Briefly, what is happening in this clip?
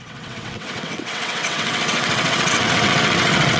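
Engines of two homemade mini tractors, one with a Moskvich car engine and one with a 15 hp Lifan engine, running as the tractors drive, rising out of silence and growing steadily louder.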